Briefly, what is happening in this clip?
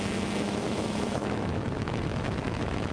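DJI Phantom 2 quadcopter's motors and propellers buzzing steadily in flight, mixed with wind rushing over the microphone.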